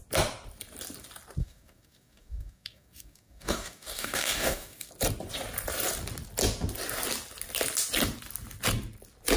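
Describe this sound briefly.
Glossy slime mixed with glitter and foam beads being squeezed, folded and pressed by hand: a steady run of wet clicks, pops and crackles as trapped air bursts out of it.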